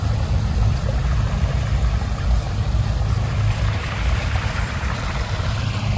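Small backyard koi-pond waterfall running: a steady splashing trickle of water, with a low steady rumble underneath.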